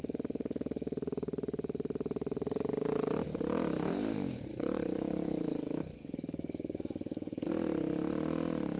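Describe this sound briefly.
Dirt bike engine running at a steady low speed.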